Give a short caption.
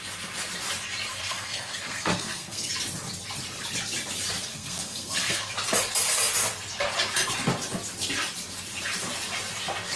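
Dishes being washed by hand in a kitchen sink.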